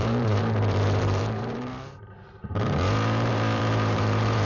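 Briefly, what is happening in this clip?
Honda CBR125's single-cylinder four-stroke engine accelerating through the gears, its pitch climbing and dropping back at each shift, over a rush of wind.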